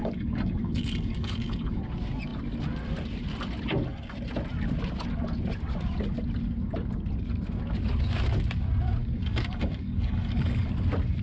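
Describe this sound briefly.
Boat motor running steadily at low speed, with scattered knocks and clicks of gear being handled in the boat.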